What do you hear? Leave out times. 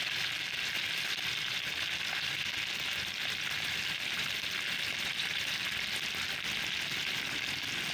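Pieces of pork liver frying in hot oil in a pan.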